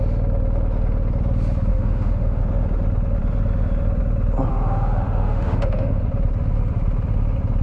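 BMW R 1250 GS boxer-twin engine idling steadily, with a single click about six seconds in.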